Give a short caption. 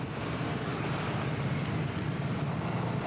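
JR 205 series electric commuter train running along the track as it pulls away: a steady rumble of wheels on rails.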